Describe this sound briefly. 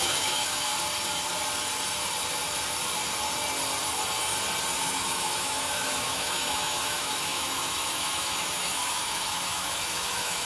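Band sawmill's blade cutting lengthwise through a log on the carriage: a steady hiss of sawing with the machine running.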